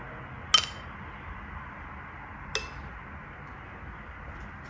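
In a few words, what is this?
glass clink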